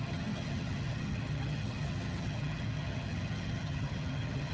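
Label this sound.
freight train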